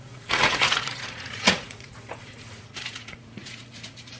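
Aluminium foil crinkling and crackling under hands that are arranging steak fries on a fish: a burst of crackling about half a second in, one sharp crack soon after, then lighter rustles.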